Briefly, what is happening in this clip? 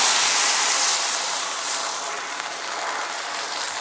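Dassault/Dornier Alpha Jets' twin turbofans running as the jets roll along a wet runway.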